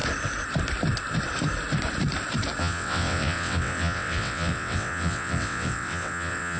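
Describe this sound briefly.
Japanese pony's hooves trotting on a soft dirt arena.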